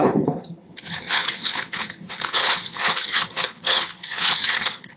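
A hand-crank metal flour sifter being cranked quickly, grating sugar through its mesh into a steel saucepan. It makes a steady run of scratchy rasping strokes, several a second, starting about a second in after a short loud sound at the very start.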